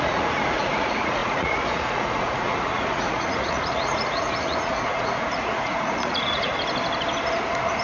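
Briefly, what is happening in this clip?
HST power car's MTU 16V4000 diesel engine running as the train pulls away, a steady drone that slowly fades.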